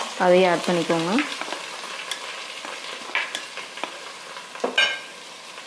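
Diced vegetables sizzling in a stainless-steel pot while being stirred, with scattered scraping clicks and one sharp metallic clink about five seconds in.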